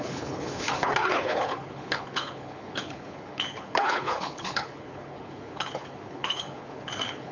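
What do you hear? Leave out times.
Dishes and kitchen utensils clinking and knocking in many short, irregular strikes, some ringing briefly, over a steady low hum.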